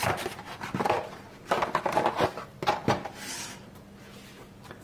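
Hands handling trading cards and their cardboard packaging on a tabletop: a series of light taps and knocks over the first three seconds, then a short scraping slide.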